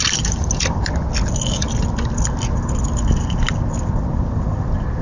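Steady low wind rumble on the microphone, with scattered light clicks and ticks from handling a spinning rod and reel during a cast.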